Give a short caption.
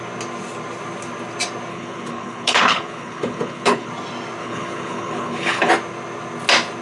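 Kitchen knife slicing a sweet red pepper into strips on a countertop: scattered sharp knocks of the blade meeting the counter.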